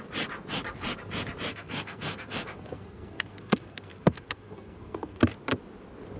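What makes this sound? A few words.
bee smoker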